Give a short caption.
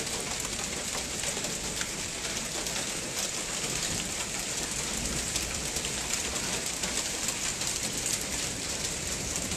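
Hailstorm: hail and rain pelting down steadily, a dense hiss full of countless small ticks of hailstones striking car roofs and the ground.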